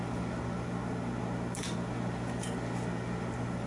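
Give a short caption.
A few small sharp clicks from handling a portable headphone amplifier's circuit board and battery as they are fitted together.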